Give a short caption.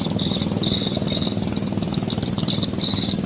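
Steady low engine drone with an even pitch.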